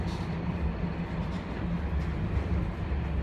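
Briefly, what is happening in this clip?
Vintage M-24 tram running, heard from inside the wooden car: a steady rumble of wheels on rail with a low hum and scattered clicks and rattles.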